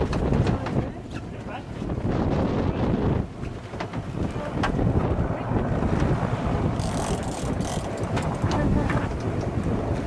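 Wind buffeting the microphone over a running boat engine, with water splashing and sloshing against the hull; the splashing grows brighter and hissier about seven seconds in.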